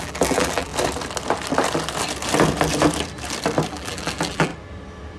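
Clear plastic zip-top bag crinkling and rustling as a hand works a plumbing fitting out of it. The crackling is irregular and stops abruptly near the end, leaving quiet room tone.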